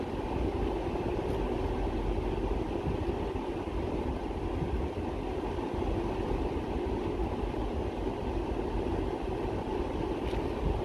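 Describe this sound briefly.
Steady rumble and hiss of a car driving slowly over rain-soaked streets, heard from inside the car, with rain on the road and a few faint clicks.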